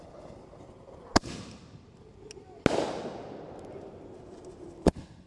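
Fireworks bursting in the air: three sharp bangs, about a second and a half, two and a half and four and a half seconds in, each followed by a fading echoing rumble.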